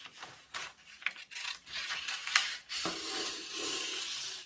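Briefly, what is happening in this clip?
Large tailor's shears cutting through sheets of pattern paper along a curved line, with snips, crinkling and the paper rubbing and sliding on the table. The cutting comes in irregular spells with short pauses.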